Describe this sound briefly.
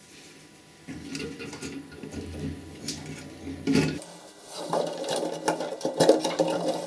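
Plastic fittings inside a Geberit concealed toilet cistern being handled and worked loose by hand: irregular clicks, knocks and rubbing of plastic on plastic.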